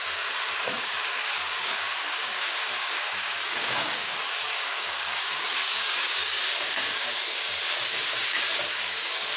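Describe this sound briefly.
Pork and kimchi sizzling in a nonstick wok while a wooden spatula stirs them: a steady frying hiss with a few light scrapes of the spatula.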